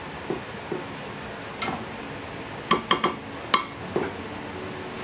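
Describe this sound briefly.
A black plastic spoon knocking and scraping against a glass baking dish as white sauce is spread over its bottom, in scattered clicks.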